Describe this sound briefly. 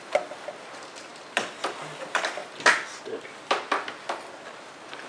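Scattered clicks, knocks and rattles of film lighting gear being handled and adjusted (light stands, a black flag on its stand), with low, indistinct voices in the background.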